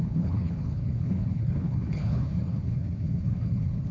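A steady low rumble with no voice in it.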